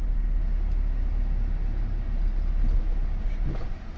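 Steady low rumble of engine and road noise heard inside the cabin of a moving minibus.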